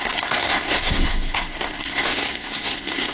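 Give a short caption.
Plastic shrink wrap being torn and crinkled off a sealed box of trading-card packs: a dense run of crinkles and sharp crackles.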